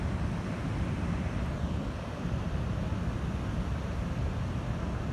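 Niagara Falls' water plunging into the gorge: a steady, unbroken roar of rushing water, heaviest in the low end.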